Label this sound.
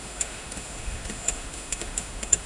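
clicks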